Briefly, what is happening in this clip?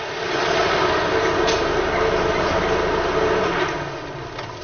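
A car driving by.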